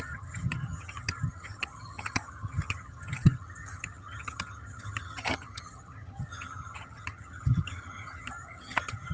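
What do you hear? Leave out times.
Outdoor ambience while walking.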